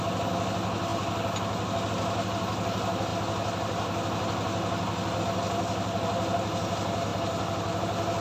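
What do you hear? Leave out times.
Engine of a homemade trailer-mounted circular sawmill running steadily.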